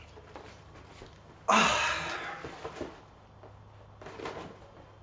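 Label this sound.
man's voice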